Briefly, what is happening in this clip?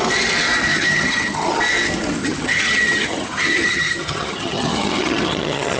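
Vintage Playart model locomotive running on track, its motor and gears giving a loud continuous whirring with a high squeal that comes and goes several times. The noise is still there after the motor contacts were bent flat; the owner had suspected the contacts scraping.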